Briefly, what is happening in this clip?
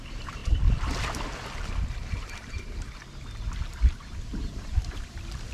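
Stand-up paddleboard paddle strokes splashing in lake water.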